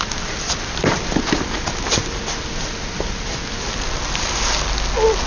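Rustling and crunching in dry fallen leaves, with scattered light clicks and one sharp snap about a second in.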